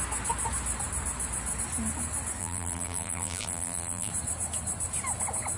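Crickets chirping steadily at a high pitch, with a few soft clucks from backyard chickens in the second half, over a low steady hum.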